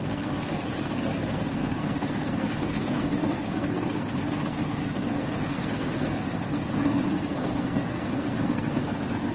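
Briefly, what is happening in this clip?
Mariner Magnum 150 outboard, a V6 two-stroke, running steadily as it pushes the boat along, with a steady low drone.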